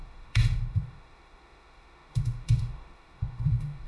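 Clicks of a computer keyboard: one sharp click about half a second in, then after a pause a handful of lighter clicks in the last second and a half.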